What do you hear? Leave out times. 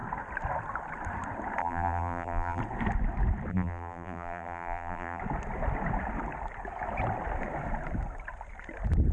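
Muffled water noise picked up by a camera held underwater: a steady rushing hiss with irregular low bumps and thumps as the camera moves through the water.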